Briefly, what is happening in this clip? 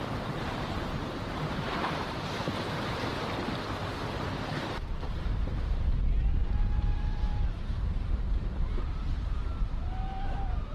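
Rough surf and rushing water in a strong, even wash of noise.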